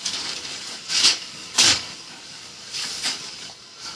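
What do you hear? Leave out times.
Paper fighter kites being handled: a string of short rustling swishes and slaps as kites are lifted from a stack and laid back down.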